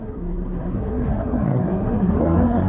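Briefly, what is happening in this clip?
Motorcycle engine pulling away and accelerating several times in traffic over steady road and wind noise.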